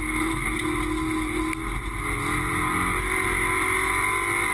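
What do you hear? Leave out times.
Toyota MR2 race car's mid-mounted engine heard from inside the cockpit, rising and falling in pitch as the driver accelerates and lifts through the corners, over steady road noise.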